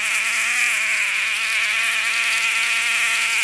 blue mud-dauber wasp
These mud daubers are plentiful around here. This one is building a nest in the garage. I'm sure it'll be packed with spider meals very soon.
Sphecidae, buzzing, wasp, building, Mud-dauber, working, Crabronidae, dirt-dauber, insect, nest